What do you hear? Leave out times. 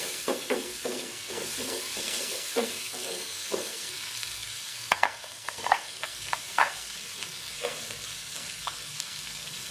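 Chopped onion, garlic and red chilli sizzling in melted margarine in a nonstick frying pan. A wooden spatula scrapes and knocks against the pan as the vegetables are stirred.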